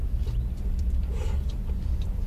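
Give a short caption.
A person biting into and chewing a mouthful of soft chicken wrap, with faint wet mouth clicks and small crunches scattered through, over a steady low hum.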